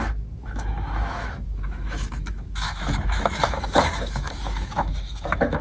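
Pages of a picture book being opened and turned by hand: faint, intermittent paper rustles and rubs with a few light clicks.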